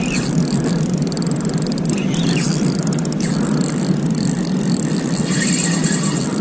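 Spinning reel being wound to retrieve a lure, a faint rhythmic ticking whirr over a low steady hiss, growing a little louder near the end.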